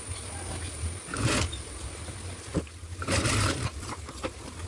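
Fabric rustling and being cut with scissors: a short burst about one and a half seconds in, a click, then a louder stretch of snipping and cloth handling around three and a half seconds in, over a steady low hum.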